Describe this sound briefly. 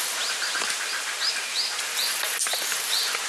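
Woodland ambience: a bird sings rapid runs of chirps, again and again, over bursts of high buzzing.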